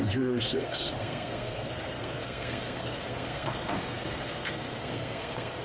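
Steady background hiss with a few faint clicks about midway, after a last word or two of speech at the start.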